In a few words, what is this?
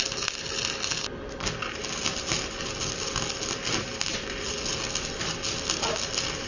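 welder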